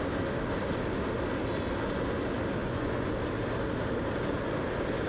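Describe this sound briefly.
Steady rush of wind and road noise from a vehicle travelling along a road, loud on the microphone and unbroken throughout.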